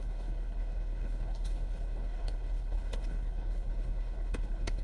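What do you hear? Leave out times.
Computer keyboard keys clicking in scattered single keystrokes.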